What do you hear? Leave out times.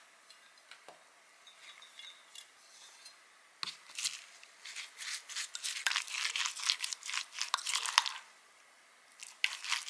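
A spatula stirring a thick chili-and-soy seasoning sauce in a glass measuring cup.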